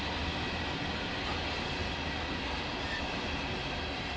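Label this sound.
freight train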